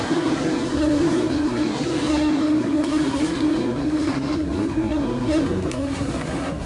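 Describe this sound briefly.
Tour boat under way.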